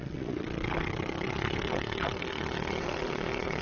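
Motor scooter riding along a road at a steady speed, heard from its seat: a steady running drone with a steady whine that comes in about half a second in and holds.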